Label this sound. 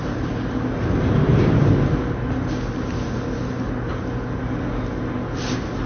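foal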